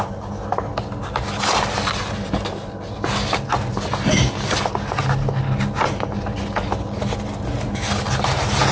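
Paper cross-stitch chart pages being handled and turned: faint rustles and scattered soft taps over a low steady hum.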